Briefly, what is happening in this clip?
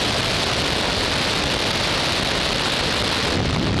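Loud, steady rush of wind buffeting the onboard camera microphone as the engineless gravity car coasts downhill at speed.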